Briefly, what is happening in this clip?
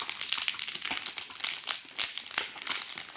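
Polythene wrap crinkling as it is pulled off a smartphone.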